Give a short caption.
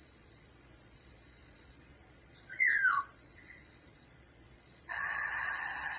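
Black-naped oriole lure call.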